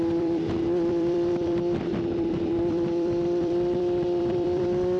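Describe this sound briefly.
Motorcycle engine running at steady high revs under way.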